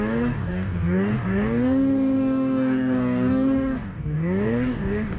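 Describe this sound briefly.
Polaris Axys snowmobile's two-stroke engine revving up and down again and again as the throttle is worked through deep powder, with a few held stretches at high revs and brief drops when the throttle is let off.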